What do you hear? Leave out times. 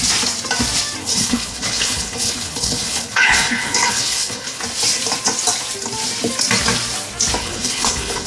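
Gloved hands mixing seasoning into raw chicken in a stainless steel bowl: irregular squishing, with soft knocks and clinks against the metal bowl throughout.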